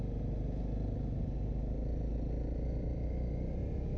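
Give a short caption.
A 2014 Honda CRF250L's single-cylinder four-stroke engine running steadily on a dirt trail, its pitch rising and falling a little with the throttle.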